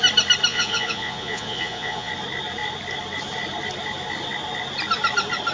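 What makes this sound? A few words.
falcon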